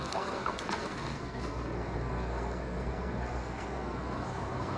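Steady rush of river water flowing over a riffle, with a low rumble on the microphone throughout and a few brief faint chirps in the first second.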